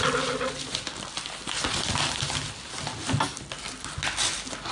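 Irregular clicks, taps and rustles of a shipping package being handled and opened by hand.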